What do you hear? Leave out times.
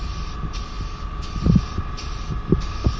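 Paint spray gun hissing in on-off bursts as the trigger is pulled and released, laying down a white base coat.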